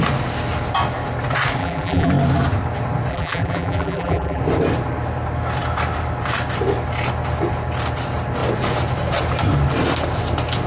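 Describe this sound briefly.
Scattered light clicks, taps and paper rustles from hand tools and paper being handled on a drawing table, with a faint steady low hum underneath.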